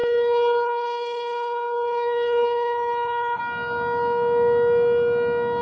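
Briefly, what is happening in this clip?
Federal Signal 508-128 rotating outdoor warning siren sounding a full alert steady tone.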